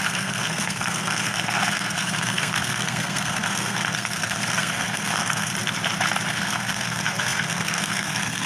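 Wooden house burning fully involved, its fire crackling steadily with many small snaps, over a steady low hum.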